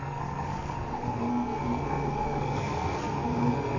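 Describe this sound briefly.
Dahlgren Wizzard engraving machine, driven by a Quality One Q3D retrofit controller, running an engraving job.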